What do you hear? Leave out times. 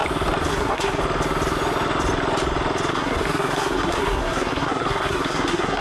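KTM RC sport bike's single-cylinder engine running steadily as the bike is ridden down a rocky dirt track.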